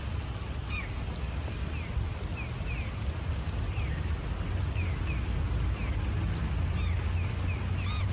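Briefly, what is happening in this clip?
Wild birds calling by a river.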